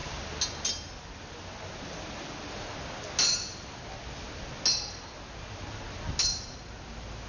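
Metal chain clinking in short, sharp, ringing strikes, about six of them at roughly one-and-a-half-second intervals.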